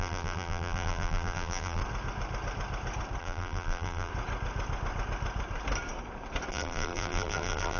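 John Deere 50 tractor's two-cylinder engine running at low speed as the tractor creeps along, with a steady, evenly pulsing exhaust beat. The beat dips briefly about six seconds in, then comes back a little louder.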